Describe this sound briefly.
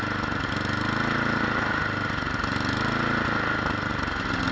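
Tecumseh HMSK80 single-cylinder snowblower engine running steadily.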